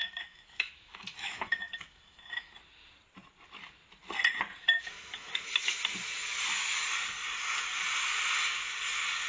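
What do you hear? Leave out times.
A gas cutting torch hisses steadily while cutting into a bulldozer track roller.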